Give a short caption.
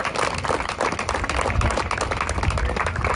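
Applause: many people clapping their hands irregularly.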